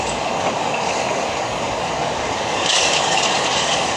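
Demolition noise from an excavator breaking up a concrete apartment block: a steady hiss and rumble, with a burst of clattering debris about three seconds in.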